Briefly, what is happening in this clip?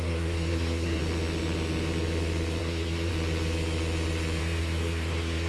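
Paramotor engine and propeller running loud and steady in flight.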